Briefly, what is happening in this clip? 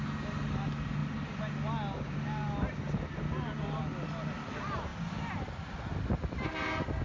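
Vehicle horns tooting over running engine noise, with people's voices calling out, heard from atop a moving art car.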